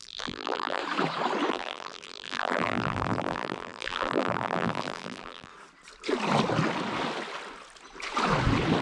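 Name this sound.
paddle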